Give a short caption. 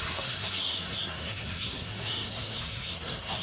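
Small birds chirping over and over in quick, short calls, over a steady high hiss and a low rumble.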